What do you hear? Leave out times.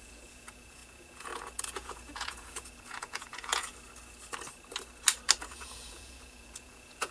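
A few light clicks from handling plastic parts.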